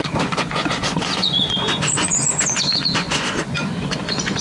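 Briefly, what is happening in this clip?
Fast eating with chopsticks: repeated clicks and scrapes of chopsticks on a porcelain plate as rice is shovelled into the mouth. Birds chirp in the background throughout, in short high calls.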